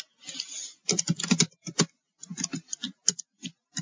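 Computer keyboard being typed on: quick runs of keystrokes with short pauses between them.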